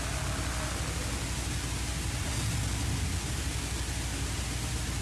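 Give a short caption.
Raw, lo-fi black metal: a dense wall of heavily distorted guitar over a constant low drum and bass rumble, so noisy it sounds close to static.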